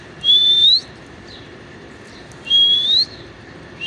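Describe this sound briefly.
Young green parakeet calling.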